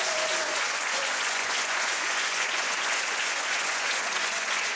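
Audience applauding, a dense, steady round of clapping in reaction to a comedian's joke.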